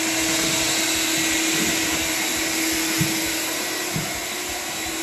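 Canister vacuum running steadily as a hose and wand pull dust off bare sanded hardwood floor, with a couple of brief knocks about three and four seconds in.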